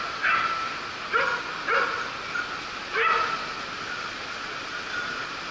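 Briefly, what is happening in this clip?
Hunting dogs giving tongue: a run of short barks repeated irregularly.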